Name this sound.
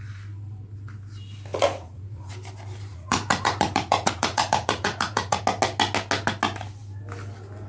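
plastic packaging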